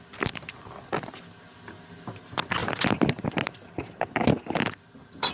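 Steel crosscut saw blade being shifted about and lifted off a wooden workbench: a run of irregular sharp knocks, taps and scrapes, busiest in the middle.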